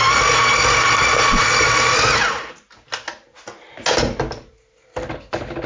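KitchenAid stand mixer motor running fast with its flat beater in a soft dough, a steady whine that winds down and stops about two and a half seconds in. After that come scattered clicks and knocks as the mixer head is raised and a spatula works against the beater and the steel bowl.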